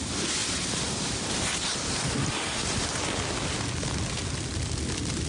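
Steady rushing wind noise on the microphone, with a louder rustle of nylon about half a second in that lasts a couple of seconds as the hammock, sleeping bag and camera are shifted.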